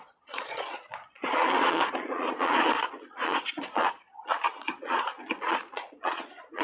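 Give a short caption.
Block of ice coated in matcha powder being bitten and chewed. It gives a quick run of sharp, crisp crunches.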